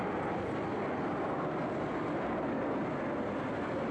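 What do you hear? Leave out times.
Boeing 737-700's two CFM56-7B turbofan engines at climb thrust just after takeoff, a steady, loud jet noise with no change in level.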